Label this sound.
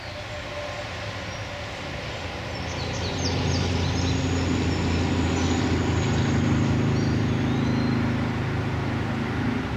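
engine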